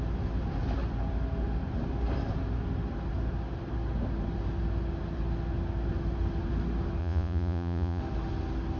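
Wright StreetLite single-deck bus heard from inside the cabin while under way: a steady engine drone and road rumble with a held whining tone over it.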